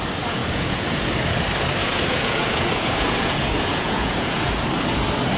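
Street traffic: a steady wash of passing vehicles with a low engine rumble.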